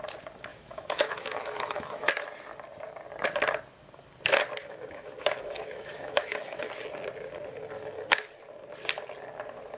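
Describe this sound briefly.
A small plastic ball rolling round the tiers of a plastic ball-track cat toy as a cat bats it, a rattling rumble that comes and goes, with irregular sharp clicks as the ball knocks against the track.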